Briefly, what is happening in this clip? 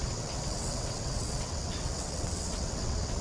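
Insects in Australian bushland buzzing in a steady, high, even drone.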